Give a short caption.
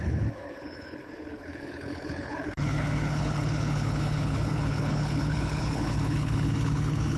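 Engine of a 270 hp P. Charoen Phatthana rice combine harvester running hard as the machine crawls through deep mud. A steady low engine hum carries a thin high whine that drifts slowly down in pitch.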